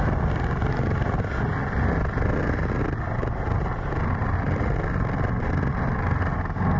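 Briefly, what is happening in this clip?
Luge sled running at high speed down an ice track: the steel runners rumbling and scraping on the ice, with air rushing past.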